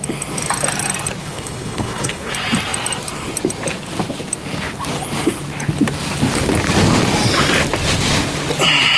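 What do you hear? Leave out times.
Small-boat sounds on the water: a steady low hum with light water noise around the hull, and scattered small knocks and clicks from handling on the boat deck.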